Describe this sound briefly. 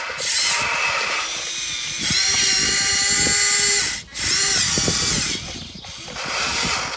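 Electric motors and gears of a Huina radio-controlled excavator whining.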